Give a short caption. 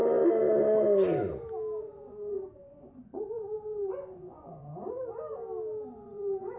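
Dogs howling: a German Shepherd howling along with a dog howling in a video on the TV. There are two long, steady howls.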